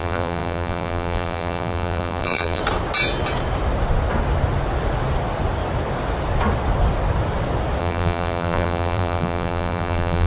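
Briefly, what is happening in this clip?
A steady, high-pitched insect trill, cricket-like, runs without a break.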